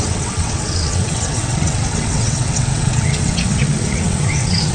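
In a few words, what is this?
watercock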